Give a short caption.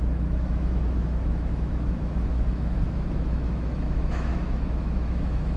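Steady low rumble of idling engines and road traffic around a ferry harbour.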